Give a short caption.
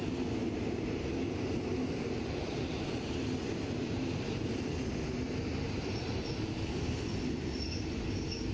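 Passenger coaches of an arriving express train rolling slowly past the platform: a steady, loud rumble of wheels on the rails.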